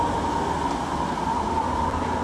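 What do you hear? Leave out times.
Steady mechanical rumble and low hum of kitchen machinery, with a constant high whine running through it.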